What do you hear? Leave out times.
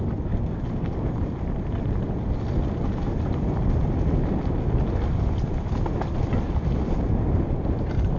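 Wind rushing over the microphone of a camera on a mountain bike riding fast down a dirt trail, mixed with tyre noise and small knocks and rattles from the bike over the bumps.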